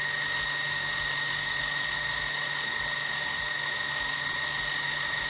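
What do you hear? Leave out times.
Juki TL-2010Q sewing machine winding a bobbin at its fastest speed setting: the motor and bobbin winder run with a steady high-pitched whine.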